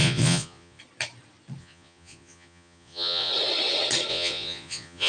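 A man breathing near the microphone: a short hum about half a second in, a soft exhale through the nose in the middle, and a louder breath or sniff near the end. A couple of faint clicks of small LEGO bricks being handled are also heard.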